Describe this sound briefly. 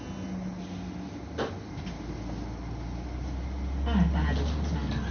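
Cabin sound of a Hannover TW 6000 tram running on its line: a steady rumble of wheels on rail with an underlying motor hum.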